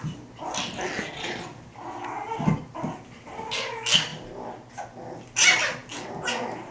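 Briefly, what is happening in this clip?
A litter of Yorkshire terrier puppies play-fighting: scattered high yips, little barks and growls at irregular intervals.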